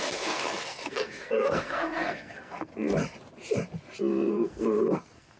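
Brown packing paper and cardboard rustling as an item is pulled out of a shipping box, followed by several short pitched vocal sounds from about a second in.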